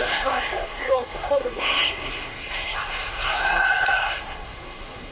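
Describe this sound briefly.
Distant high-pitched voices of softball players shouting and calling out in drawn-out cries across the field.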